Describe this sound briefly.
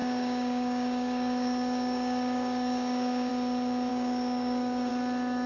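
Thunder Tiger Raptor 90 SE radio-controlled helicopter hovering, its O.S. nitro engine and rotor giving a loud, steady drone at one unchanging pitch.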